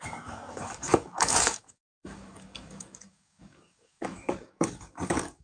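Scissors cutting into the tape and cardboard of a shipping box: irregular snips, scrapes and tearing in two short spells with a quiet pause between them.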